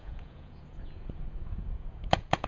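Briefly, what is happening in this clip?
Paintball markers firing.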